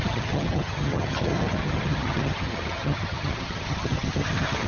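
Surf washing in and breaking at the shoreline, with wind buffeting the microphone as a low rumble.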